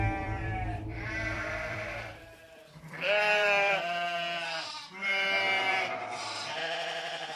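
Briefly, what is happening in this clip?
Sheep bleating over and over.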